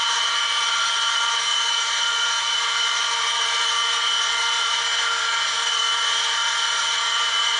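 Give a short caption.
Metal-on-metal friction test rig running: an electric motor spins a shaft against an oil-lubricated metal test sample held under a 1 kg lever load, giving a steady high-pitched whine with a low motor hum beneath it.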